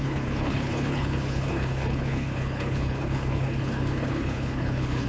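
CF Moto 520L ATV's single-cylinder engine running at a steady speed with 4x4 engaged, a constant low hum with no change in pitch.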